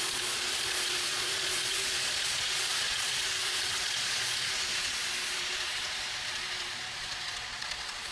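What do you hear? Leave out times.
N-gauge model train running on its track: an even fizzing wheel-on-rail noise full of small rapid clicks.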